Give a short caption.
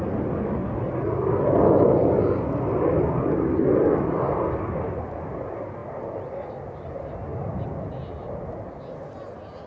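Eurofighter Typhoon's twin jet engines heard through aerobatic manoeuvres.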